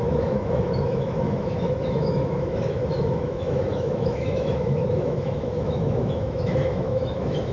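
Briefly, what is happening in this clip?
London Underground tube train running through a tunnel, heard from inside the carriage. It is a loud, steady rumble of wheels on rail with a continuous droning tone.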